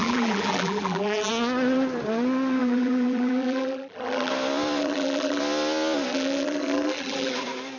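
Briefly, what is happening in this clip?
Rally cars at full throttle on a gravel stage, among them a Suzuki Swift and a Mitsubishi Lancer Evolution. The engines rev up and drop back at each gear change, in a run of short passes cut abruptly one after another.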